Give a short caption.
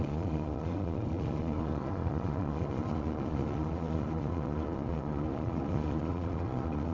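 Steady road noise of a car driving at highway speed, heard from inside the cabin: tyre and engine drone with a faint steady hum.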